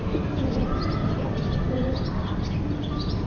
People chatting. Birds tweeting in the background.